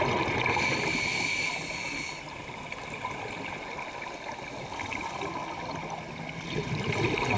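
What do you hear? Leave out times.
A scuba diver breathing through a regulator underwater.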